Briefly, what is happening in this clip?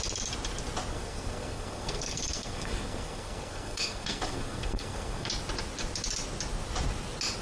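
Hand ratchet wrench clicking as the transmission's main shaft bearing clamping bolts are run in.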